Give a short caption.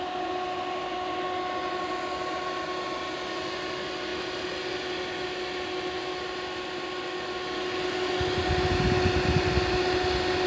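Buell XB12Scg's electric engine-cooling fan running with a steady whine over a whooshing hiss, which the owner finds noisy and long-running.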